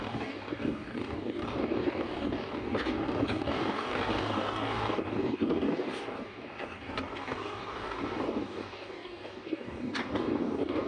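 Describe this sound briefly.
JCB backhoe loader's diesel engine running close by, its note rising and falling several times as the front loader lifts, carries and tips bucket loads of soil.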